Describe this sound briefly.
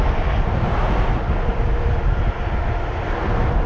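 Wind rushing over the microphone of a camera on a moving bicycle: a loud, deep, steady rush.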